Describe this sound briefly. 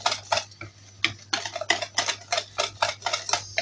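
Wire hand whisk beating cupcake batter in a bowl.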